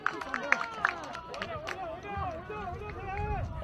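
Several voices calling and shouting across a football pitch, fainter than the commentary, with a few short sharp clicks among them.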